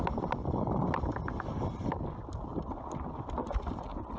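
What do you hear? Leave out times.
YT Capra mountain bike riding fast down a dirt forest trail: the tyres rumble over the ground while the chain and frame rattle in scattered sharp clicks and clacks.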